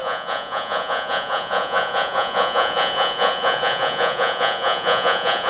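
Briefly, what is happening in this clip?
MTH Premier O-gauge Shay locomotive's onboard sound system: rapid, even steam chuffing throughout.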